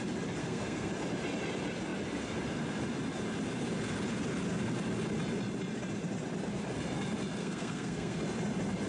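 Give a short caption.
Freight train of railway tank cars rolling past at speed: a steady loud rumble of steel wheels on the rails, with a rapid, continuous clickety-clack as the wheels pass over the rail joints.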